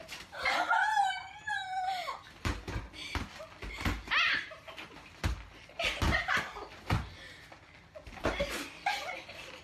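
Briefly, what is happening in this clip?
Girls laughing during a playful fight, with many sharp thumps and knocks of bodies and a soft object hitting the beds and each other.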